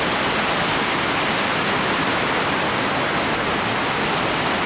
東港村, Zhuangwei Township, Yilan County - On the beach
Sound of the waves, River to the sea, On the beach
Zoom H2n
18 November 2016, ~16:00